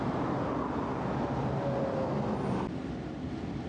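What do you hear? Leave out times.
Scania heavy trucks, among them the 16-litre V8 R620, driving past in dense road traffic: diesel engines running under way over steady tyre and traffic noise. The sound changes abruptly a few times.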